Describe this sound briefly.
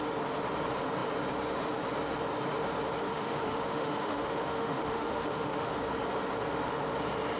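Sandpaper rubbed back and forth in quick strokes over a primed model truck cab.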